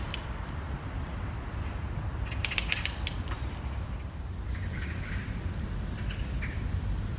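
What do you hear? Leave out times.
Japanese pygmy woodpecker pecking at a branch.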